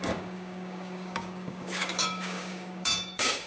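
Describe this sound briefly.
Hammer striking a flat steel bar held on the edge of a sheet-metal patch panel clamped in a steel bench vise, knocking down a stepped, relieved edge.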